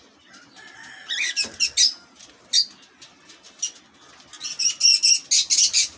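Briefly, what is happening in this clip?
A lutino cockatiel bathing in a shallow water tray, flapping its wings and splashing in two bursts.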